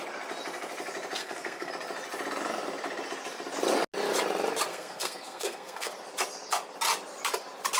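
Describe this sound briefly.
Shovel scraping and knocking on a concrete floor while turning a dry heap of sand and cement.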